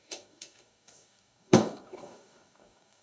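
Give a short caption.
Socket ratchet wrench snugging down the bolts that hold the two halves of a mini mill's gearbox head together: scattered clicks and small metal taps.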